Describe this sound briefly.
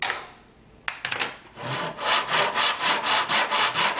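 Hand backsaw cutting through a board in a plastic miter box: a few single strokes.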